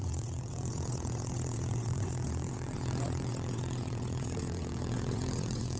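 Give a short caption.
Supermarine Spitfire Mk.XVI's Packard-built Merlin V12 engine running steadily at a low taxiing idle, a deep even drone with its propeller turning.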